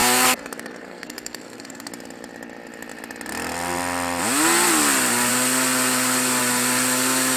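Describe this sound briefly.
Two-stroke chainsaw in a chainsaw mill running at full throttle, ripping a log lengthwise into a board. The pitch sags briefly a few times as the chain bogs in the cut.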